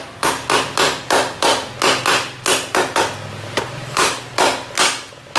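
Light tapping on the clutch-side crankcase cover of a Honda Wave RSX 110 engine, seating it onto its dowel pins: about three sharp knocks a second, ten or so in a row, then after a short pause four more.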